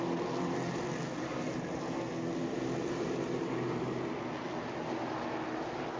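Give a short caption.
A field of super late model stock cars running laps on a short oval, their V8 engines sounding together. The sound swells and fades in long waves as the pack comes around and passes.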